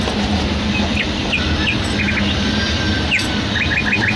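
Small birds chirping: short chirps, some single and some in quick runs of three or four, over a steady low background hum.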